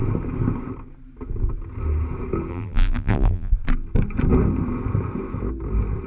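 Handling noise and rumble from an action camera fixed to a fishing rod as the rod is worked, with a cluster of sharp knocks about halfway through.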